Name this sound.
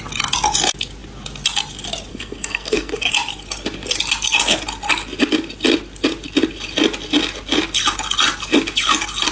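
ice chewing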